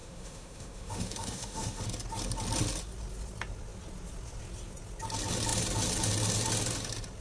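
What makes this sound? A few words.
sewing machine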